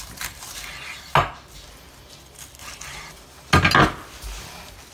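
Chef's knife chopping through a raw chicken onto a wooden cutting board: a sharp knock about one and a half seconds in, then a louder pair of knocks near four seconds, with faint knife and handling noises between.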